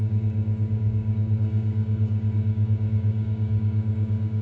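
A steady electrical hum with a fast, even flutter.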